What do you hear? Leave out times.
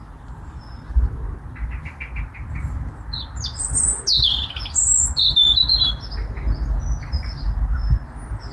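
Garden birds chirping and twittering in several short bursts of high, quick phrases.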